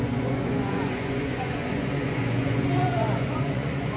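Steady low hum of factory machinery, with a few faint voices over it.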